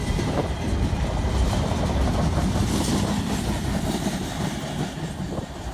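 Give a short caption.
A train running by on the rails, a steady loud rumble with wheel clatter.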